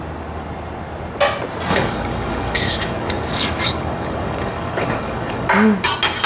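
Metal fork scraping and clinking against a small stainless steel plate, in several short bursts, loudest in a cluster near the end.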